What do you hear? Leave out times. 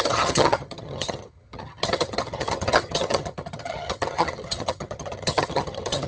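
Two Beyblade X tops, Scorpio Spear 9-60 Gear Point and a Nightmare, battling in a plastic stadium: a dense, irregular clatter of plastic-and-metal clicks as they spin, skid and collide.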